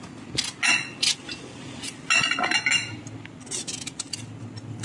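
Knife cutting raw green mango into pieces: faint, crisp cuts at an irregular pace, several close together about midway.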